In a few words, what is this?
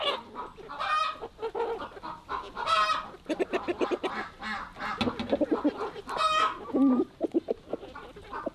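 chicken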